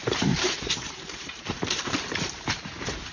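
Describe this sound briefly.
Footsteps scuffing and knocking on stones, with leaves and branches rustling and snapping, as several people push their way down through dense bushes; irregular, uneven knocks.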